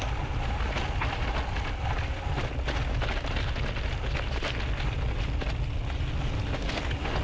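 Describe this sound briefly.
Mountain bike ridden along a trail, heard on a GoPro's microphone: steady wind buffeting the microphone under a constant clatter of tyres and the bike rattling over rough ground.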